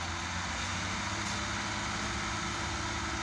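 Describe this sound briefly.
Road-rail truck's diesel engine running steadily on the railway track, a low even engine hum.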